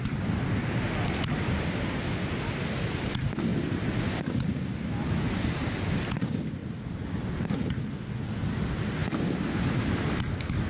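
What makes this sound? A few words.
fireworks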